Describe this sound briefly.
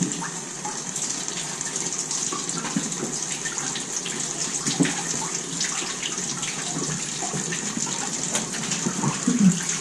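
Garden-hose water flushing through a truck engine's cooling system and running out of the drain holes: a steady hiss of flowing water with irregular splashes and drips.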